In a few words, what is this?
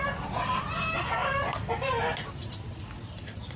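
chicken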